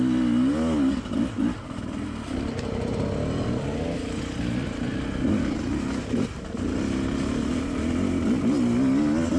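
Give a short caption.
Enduro motorcycle engine being ridden hard off-road, its pitch rising and falling again and again with the throttle and gear changes.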